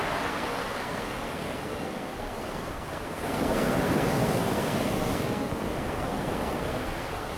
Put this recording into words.
At the beach, Sound of the waves, Near the waves, Zoom H2n MS+XY